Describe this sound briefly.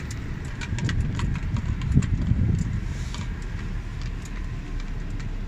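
Car cabin noise while driving slowly: a steady low rumble of engine and tyres.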